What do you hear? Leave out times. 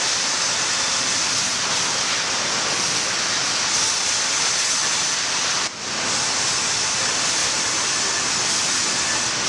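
Steady, loud sawmill machinery noise from chain transfer conveyors carrying cants to a bull edger, an even wash of sound with no distinct knocks.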